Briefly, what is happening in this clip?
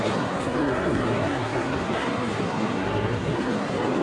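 Freight train of ethanol tank cars rolling past close by, a loud, steady rumble with the wheels clattering over the rail.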